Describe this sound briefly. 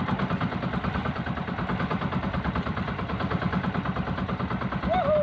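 Outrigger fishing boat's engine running steadily with a fast, even pulse.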